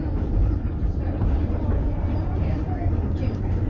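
Cable-hauled incline railway car running along its track, a steady low rumble heard from inside the car. Voices sound faintly underneath.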